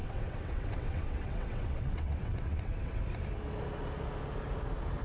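Motor scooter riding along a road: its small engine running under a heavy, steady rumble of wind buffeting the microphone.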